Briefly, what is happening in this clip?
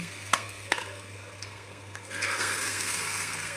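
Hot tempering oil with fried onions, mustard and fenugreek poured from a metal ladle into a pot of fish curry.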